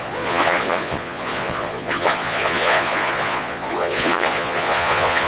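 Beach ambience: surf and water splashing at the shoreline under the distant chatter and shouts of a beach crowd, with a louder splash toward the end.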